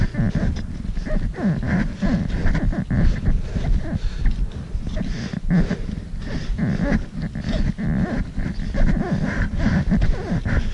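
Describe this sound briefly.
A hiker's footsteps crunching in packed snow with trekking-pole strikes, over a constant low rumble on the microphone and heavy breathing.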